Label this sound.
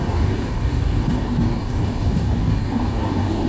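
train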